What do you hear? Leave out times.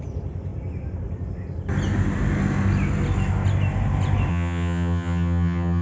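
Outdoor ambience.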